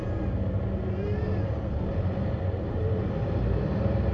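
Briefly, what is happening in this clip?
City bus under way, heard from inside the passenger cabin.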